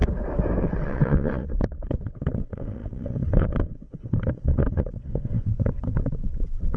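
Muffled underwater noise picked up by a GoPro in its waterproof housing: a dense low rumble of moving water, with many quick crackling clicks and pops from about one and a half seconds in as the camera is swum up toward the surface.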